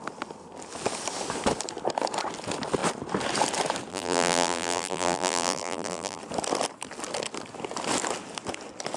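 Rustling, crinkling handling noise, irregular and full of small clicks and crackles, as from a camera or its microphone rubbing against fabric or a bag.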